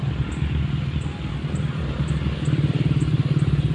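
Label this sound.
motorcycle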